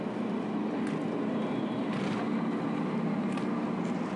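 Steady background hum with a few faint clicks and a short rustle about two seconds in.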